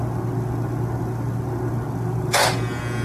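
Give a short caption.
Corded electric hair clippers running with a steady low buzz, held to a thick beard.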